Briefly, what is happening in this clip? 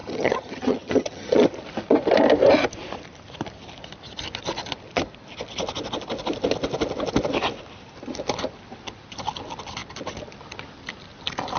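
Small, sharp knife scraping and cutting through a large fish's scales and skin, with crunching and tearing as the fish is cleaned and its gills are pulled out.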